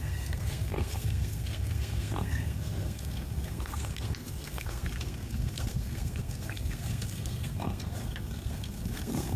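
Piglets grunting now and then while rooting in grass and dirt, short grunts every second or two over a steady low rumble.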